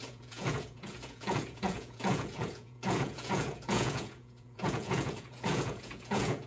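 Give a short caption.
Industrial sewing machine stitching slowly through vinyl, headliner foam and a wooden door panel.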